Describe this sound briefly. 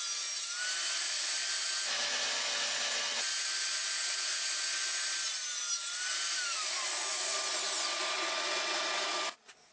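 Table saw running and ripping thin oak strips, its steady whine dipping briefly in pitch several times as the blade takes the cuts.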